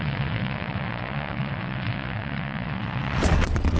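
A steady rushing noise while toy monster trucks slide across the ice. About three and a half seconds in comes a sharp knock as a truck hits the camera, followed by close rumbling and scraping on the microphone.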